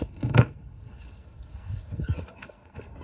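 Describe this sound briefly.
Handling noise of objects being moved and set down.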